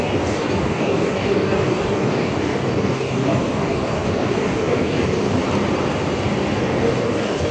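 Steady din of a busy railway station concourse: many indistinct voices and general bustle under a large train-hall roof, with a constant low rumble.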